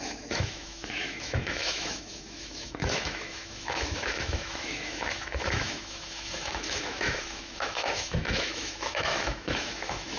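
A hand working moist semolina dough in a plastic bowl: soft, irregular squishes and light knocks against the bowl.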